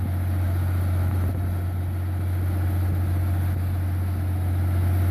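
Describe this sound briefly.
Water-well drilling rig's engine running steadily while it turns the drill pipe.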